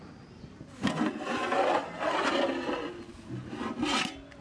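Metal plate lid being scraped and lifted off an aluminium cooking pot: a rough metal-on-metal rubbing for about two seconds, then two sharp clattering knocks near the end.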